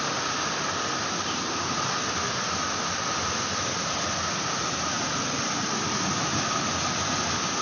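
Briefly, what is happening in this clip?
Waterfall in spate after heavy rains: a cascade rushing over and between large boulders, a steady unbroken roar of water.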